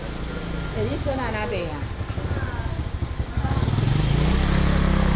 南館公有零售市場, Nanxing St., Yilan City - Walking in the market
Walking in the market, Traffic sound, Garbage truck arrives.
Yilan County, Taiwan, 7 December 2016